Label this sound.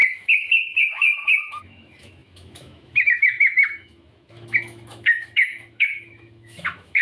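bulbul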